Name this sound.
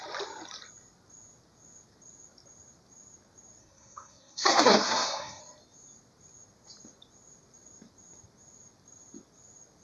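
cast net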